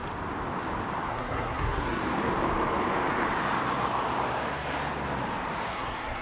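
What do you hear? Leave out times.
Road traffic passing close by.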